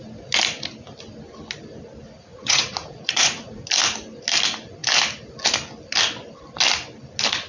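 Black pepper being dispensed from a small jar over a cooking pot: a single click about half a second in, then about ten short crisp rattling strokes, roughly two a second.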